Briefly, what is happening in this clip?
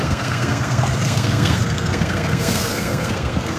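A boat's motor running steadily.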